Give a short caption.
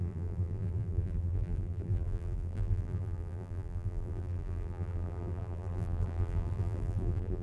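Car driving along at a steady pace: a low, even rumble of engine and tyres on the road, with no sharp sounds.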